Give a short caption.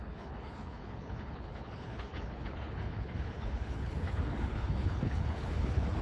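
New York City subway train approaching and growing steadily louder: a deep rumble of wheels on rail.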